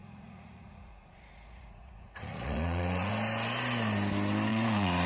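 Jeep Wrangler engine idling low, then about two seconds in revving up sharply and holding high revs as the Jeep drives at a steep slope of loose sand.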